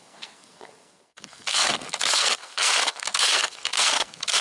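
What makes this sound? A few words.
snowshoe footsteps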